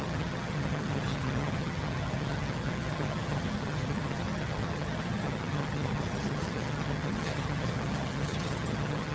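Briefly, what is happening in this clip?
Inside a Class 165 diesel multiple unit on the move: the underfloor Perkins diesel engine gives a steady deep drone over the rumble of wheels on rail.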